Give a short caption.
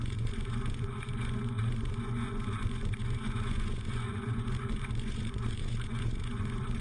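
Steady ride noise of a beach cruiser bicycle picked up by a handlebar-mounted camera: wind on the microphone and the tyres rumbling over stone paving, under a constant drone.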